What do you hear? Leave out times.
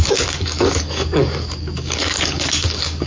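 Hands handling a cardboard shipping box: plastic and packing tape crinkling, the rasp of tape being pulled, and scattered taps and knocks on the cardboard.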